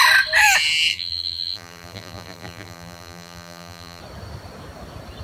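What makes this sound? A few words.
rooster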